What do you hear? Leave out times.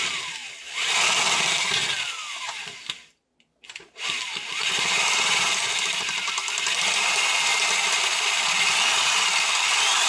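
Old corded Milwaukee electric drill boring into a concrete floor with a drill bit. It runs in several loud stretches that start and stop abruptly, and its whine rises and falls in pitch.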